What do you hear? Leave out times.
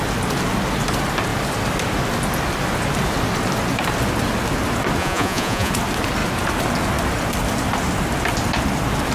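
Steady rain falling, with individual drops ticking sharply and irregularly on a nearby surface.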